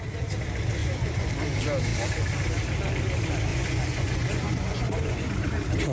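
A car engine idling steadily close by, an even low rumble, with faint voices in the background.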